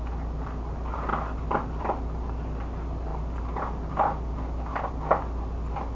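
A person slurping and chewing rice stick noodles: a series of short, wet mouth sounds in two clusters, over a steady low hum.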